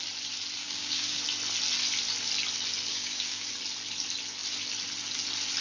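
Batter-coated chicken pieces deep-frying in hot oil in an iron kadai: a steady sizzle with fine crackling.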